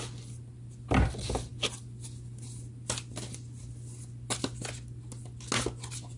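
Deck of tarot cards being handled and shuffled by hand: scattered soft card flicks and clicks, with one louder knock about half a second in.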